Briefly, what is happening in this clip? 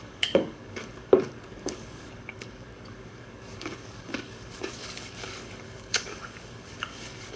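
Close-up chewing of crispy fried chicken wings: scattered wet mouth clicks and crunches.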